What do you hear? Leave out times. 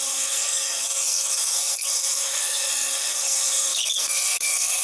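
Handheld blow dryer running, a steady rush of air.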